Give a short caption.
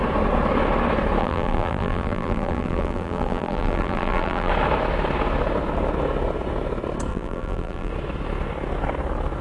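Mi-38-2 helicopter flying past overhead: its rotor and turbine engines make a continuous drone with steady low tones, swelling and easing a little in loudness.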